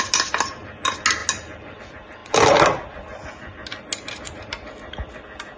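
Metal knife tapping and scraping against a small tin can as its contents are emptied, a run of light clicks and scrapes with one louder clatter about two and a half seconds in.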